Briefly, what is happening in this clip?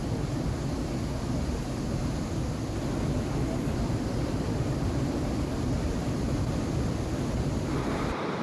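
Waterfall and white-water stream rushing.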